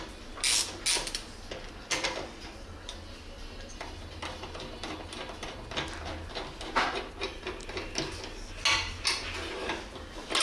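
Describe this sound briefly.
Ratchet and hex bit working a fuel tank bolt loose on a motorcycle: scattered clicks and metal-on-metal knocks.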